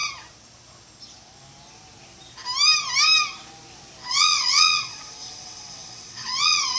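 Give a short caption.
White cockatoo calling.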